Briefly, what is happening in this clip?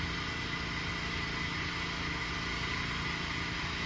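Champion 8750-watt portable generator's engine running with a steady drone and a low hum, under light load before the air conditioner's compressor starts.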